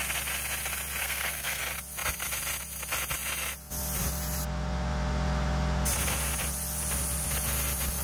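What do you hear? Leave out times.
Arc gouging steel.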